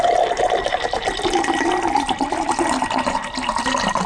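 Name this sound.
water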